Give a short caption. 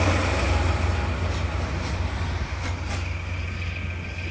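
Diesel locomotive pulling out with the Maya 50 building-limit measuring car.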